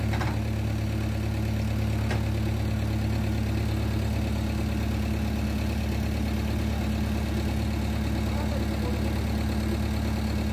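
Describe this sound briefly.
Diesel engine of a JCB 3DX backhoe loader running steadily under the operator's control.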